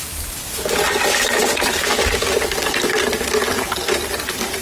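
A person sipping an iced drink through a straw from a plastic cup: a faint, crackly slurping that starts about a second in.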